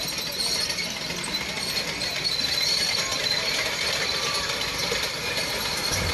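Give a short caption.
Indistinct crowd chatter over a low rumble of running machinery.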